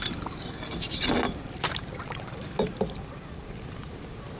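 Water splashing and lapping beside a boat as a trout is held in the water for release, with a few sharp knocks, the loudest about a second and a half and nearly three seconds in.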